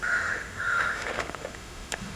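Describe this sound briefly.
Birds calling outdoors.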